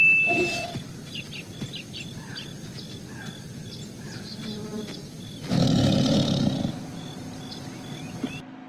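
A tiger roars once, lasting about a second, around five and a half seconds in. Before it, a sharp ringing ding near the start fades over about a second.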